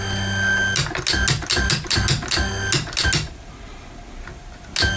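Stepper motor belt drive of a drill press head running with a steady multi-tone whine, which stops about a second in. A quick run of sharp mechanical clicks follows, about four to five a second, then a pause and two more clicks near the end.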